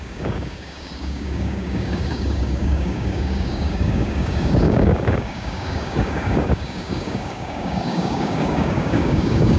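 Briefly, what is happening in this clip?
Freight train cars, mostly tank cars, rolling past.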